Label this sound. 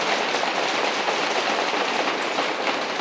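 applause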